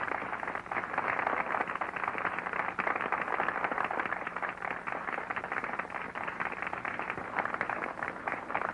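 Audience applauding: dense, steady clapping, heard through a dull, narrow-sounding early sound-film recording.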